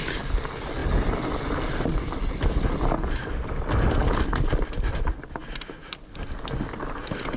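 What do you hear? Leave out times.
Fat bike rolling fast downhill over a leaf-covered dirt trail.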